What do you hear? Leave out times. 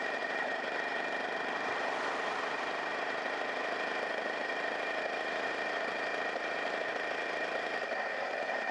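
Engine of the vehicle carrying the camera, running steadily while it drives along a road, with a steady high whine over the engine note.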